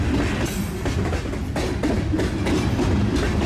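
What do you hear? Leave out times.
HO scale model freight cars rolling past on model track.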